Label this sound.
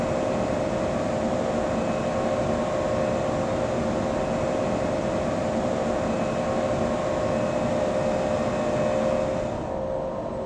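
ventilation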